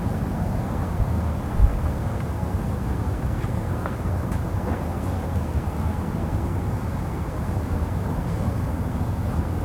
University, Windsor, ON, Canada - Windsor Riverfront
Sounds of the water can be heard quietly in the background, with sounds of the city heard in the distance. Recorded on a TASCAM zoom pointing towards Detroit. I Found it to be very relaxing to sit back and simply listen to the sounds around you for a brief minute or so, especially in such a tranquil location. (Recommended to listen with headphones and increased volume)